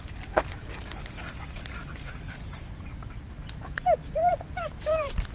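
A dog whining in a quick run of four or five short, high, arching whimpers about four seconds in, the excited whine of a dog wanting to play. Earlier there is a single sharp tap.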